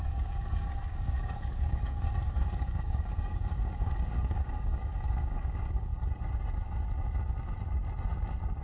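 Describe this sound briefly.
Vacuum pump running steadily with a low rumble and a steady whine, pulling the chamber down far enough that the water in the beaker boils at room temperature.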